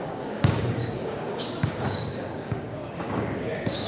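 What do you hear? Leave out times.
Basketball bouncing on a hardwood gym floor.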